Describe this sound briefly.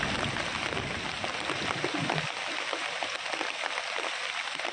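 Heavy rain pouring steadily, its tone changing abruptly several times.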